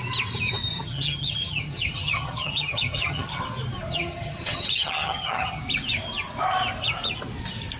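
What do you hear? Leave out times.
A flock of young Filipino native chickens clucking and calling, with many short calls overlapping throughout.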